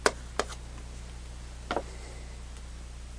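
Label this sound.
chalk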